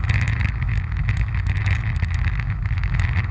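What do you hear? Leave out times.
Roller ski wheels rolling fast over coarse asphalt, close up.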